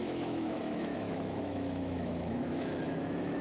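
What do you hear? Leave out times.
Modified race car engine heard from inside the cockpit at racing speed.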